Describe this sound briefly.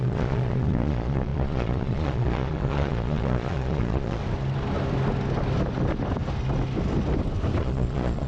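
Boat engine running at a steady, even drone, with wind rushing over the microphone.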